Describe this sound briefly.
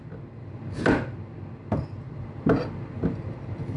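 Chef's knife chopping beetroot stems and greens on a cutting board.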